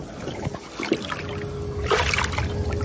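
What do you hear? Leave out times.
Water sloshing and lapping against the side of a small boat, with a few light splashes and knocks, a low rumble, and a faint steady hum.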